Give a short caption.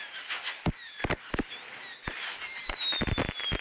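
Fireworks going off in a quick, irregular string of sharp bangs and crackles.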